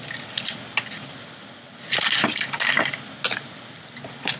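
Paper flaps being folded up and pressed down by hand: a few light clicks and taps, with a stretch of paper rustling and crinkling about halfway through.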